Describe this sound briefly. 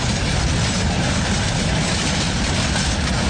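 Freight wagons of a broad-gauge train rolling past, a steady low rumble with wheels clicking over the rail joints.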